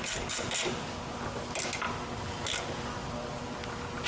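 Wrench tightening a brake line fitting: a quick run of about five clicks in the first second, then two close clicks near the middle and one more a little later.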